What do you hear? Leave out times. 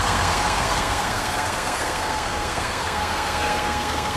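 City street traffic with an articulated bus pulling through the intersection.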